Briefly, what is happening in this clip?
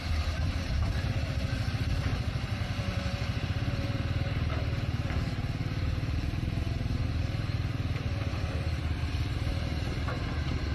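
Hitachi Zaxis 200 hydraulic excavator's diesel engine running steadily as the machine works its boom and bucket.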